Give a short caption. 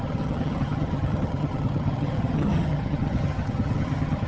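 Motorcycle engine running close by, revving up and easing off several times with rising and falling pitch.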